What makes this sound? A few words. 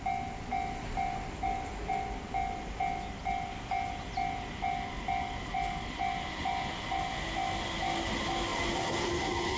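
crossing bell, train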